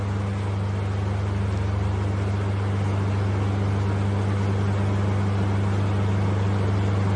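A steady low hum over an even hiss, holding the same pitch and level throughout.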